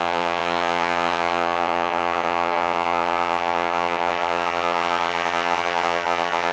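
Railway locomotive running close by: a loud, steady engine noise that slowly grows louder.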